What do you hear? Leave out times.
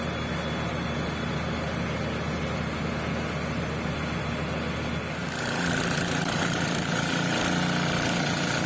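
A fire engine's motor running steadily to drive its pump, drawing flood water out through hoses.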